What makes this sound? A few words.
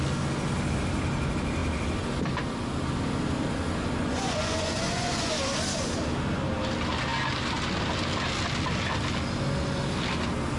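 log processor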